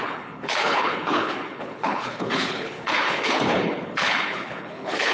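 Hockey pucks struck with a stick and hitting the goalie's pads: a series of sharp knocks, about one a second with smaller ones between, each echoing.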